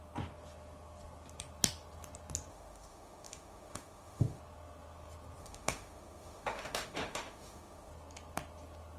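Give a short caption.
Small K'nex plastic rods and connectors clicking as they are snapped together and handled in the fingers: scattered sharp clicks.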